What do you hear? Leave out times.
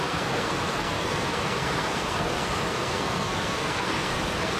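Small waterfall cascading over rocks.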